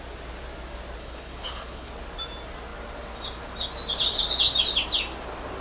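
A songbird singing faintly in the background: two short single high notes, then a quick run of chirping notes about three seconds in, over a steady low hum.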